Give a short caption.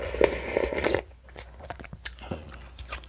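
A person chewing and crunching on kimchi: a dense run of small wet crunches and mouth sounds, with a few louder bites.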